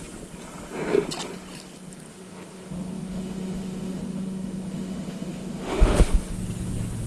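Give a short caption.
A splash as a released striped bass hits the water.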